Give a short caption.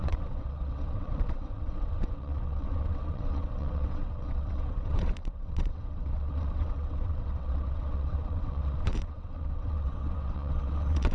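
Wind rushing over a camera microphone on a bicycle ridden at race speed: a loud, steady low rumble. Scattered sharp clicks and knocks come through it.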